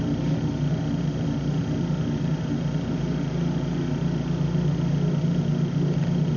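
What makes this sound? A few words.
snow blower engine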